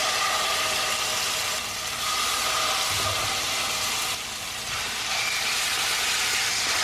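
Chicken thighs sizzling in hot olive oil in a frying pan as they are laid in piece by piece to sear. The steady sizzle grows a little louder near the end as more pieces go in.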